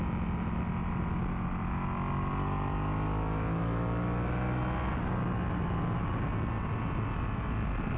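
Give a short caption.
Ducati Panigale 1299S V-twin engine pulling the bike along a winding road.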